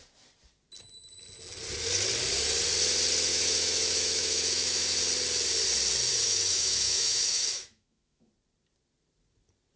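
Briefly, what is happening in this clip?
Small plastic clicks and snaps as greased Lego and 3D-printed parts are handled and fitted onto an axle.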